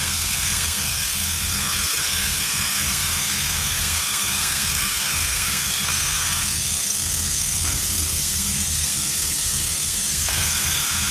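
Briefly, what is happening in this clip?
Frame-straightening machine's pump running under load as it pulls on the van's unibody, a steady hiss with a low hum underneath.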